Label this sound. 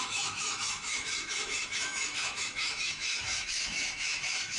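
microphone rub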